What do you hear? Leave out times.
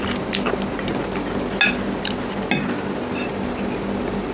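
A metal fork clinking and scraping against a ceramic plate in several sharp taps.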